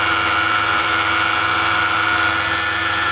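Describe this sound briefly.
Paramotor engine and propeller running steadily in flight, loud and close.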